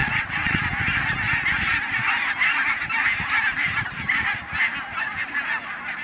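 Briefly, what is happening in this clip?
A large flock of barnacle geese calling all together, many overlapping calls in a dense chorus.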